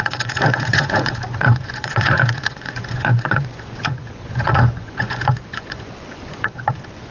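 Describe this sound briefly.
A canoe being poled along a river: water moving around the hull.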